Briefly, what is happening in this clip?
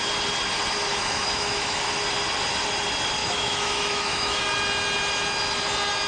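CNC router spindle running and its bit cutting a pocket in wood: a steady machine whine over the noise of cutting.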